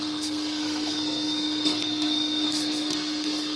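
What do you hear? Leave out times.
Ryko Softgloss Maxx soft-touch in-bay car wash at work on the car ahead, heard muffled from inside a waiting car. It makes a steady machine hum with a blower-like whoosh.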